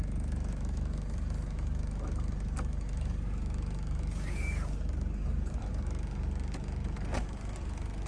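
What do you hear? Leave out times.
Mazda Bongo Friendee's WL-T 2.5-litre turbo-diesel four-cylinder idling steadily with an even low throb. A few sharp clicks cut across it.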